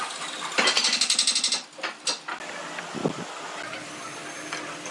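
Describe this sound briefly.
Pine boards being handled and glued on a wooden workbench.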